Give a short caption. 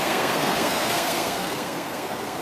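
Small ocean waves breaking and washing up a sandy beach.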